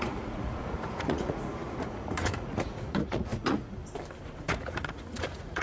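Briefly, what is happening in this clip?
Footsteps and doors being handled.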